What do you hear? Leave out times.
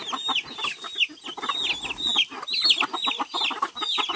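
A flock of chickens calling excitedly at feeding time.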